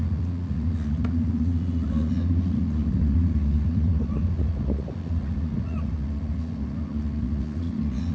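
A steady low rumble, with a faint hum over it.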